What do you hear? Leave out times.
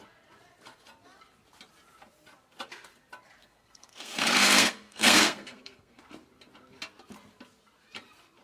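Cordless drill running against a microwave's sheet-metal chassis in five short bursts.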